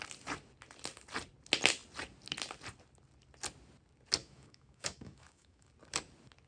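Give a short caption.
Thick, glossy slime being squeezed and poked by hand, giving a run of irregular sticky pops, clicks and crackles.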